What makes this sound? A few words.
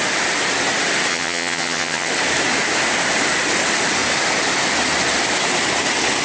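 stream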